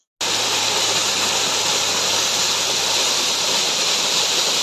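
Small waterfall pouring down a rock face and splashing onto the ground below: a steady rushing of falling water that cuts in suddenly about half a second in.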